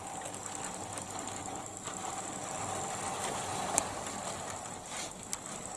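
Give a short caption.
Model railway train running on its track: the steady whir of the Class 90 model locomotive's small electric motor and gears, with a few sharp wheel clicks.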